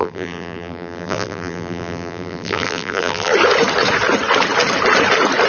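A toy being scrubbed by hand in a basin of muddy, foamy soapy water: fairly quiet at first, then from about three seconds in a steady sloshing and crackling of wet foam.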